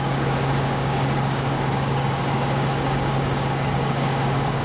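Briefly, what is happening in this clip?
Helicopter cabin noise in cruise flight: the engine and rotors make a loud, steady drone, a constant low hum over a dense rushing noise, unchanging throughout.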